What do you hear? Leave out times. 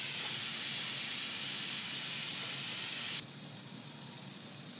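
Compressed air hissing through an air-bearing spindle rig.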